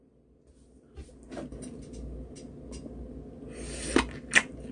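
Biting into a whole peeled lemon: faint wet mouth and handling sounds, then a brief burst of juicy squishing and sharp smacks about four seconds in.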